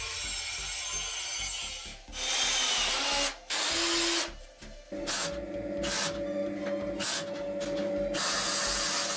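Angle grinder cutting a steel flat bar, a steady whine with a hiss of grinding. About five seconds in, a MIG welder takes over, its arc crackling in short bursts as tack welds are laid, over a steady hum.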